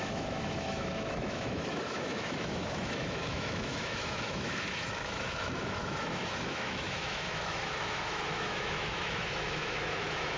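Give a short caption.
Rescue helicopter lifting off and flying away.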